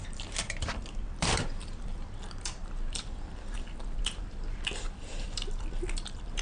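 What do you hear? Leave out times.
People chewing steamed chicken momos close to the microphone: a steady run of small wet mouth clicks and smacks.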